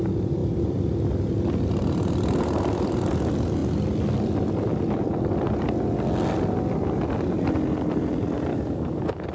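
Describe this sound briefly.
Engines of a large group of cruiser motorcycles riding together at motorway speed, a steady loud drone heard from a bike among the pack, with wind buffeting the microphone.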